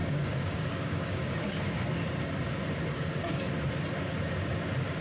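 Honey garlic sauce sizzling in a nonstick frying pan while fried chicken fillets are moved into it with a spatula, with a few light clicks of the spatula against a steel plate about two and three and a half seconds in. A steady low hum runs underneath.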